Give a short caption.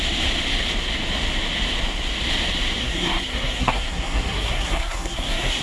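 Personal watercraft running at speed on open water, its engine and jet mixed with a steady rush of water and heavy wind buffeting the microphone.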